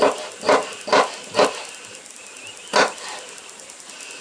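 Kitchen knife slicing a pickled gherkin on a plastic cutting board: the blade knocks on the board four times, about two a second, then once more about three seconds in.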